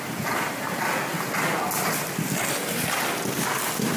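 Horse's hoofbeats cantering on arena sand, growing closer, about two strides a second.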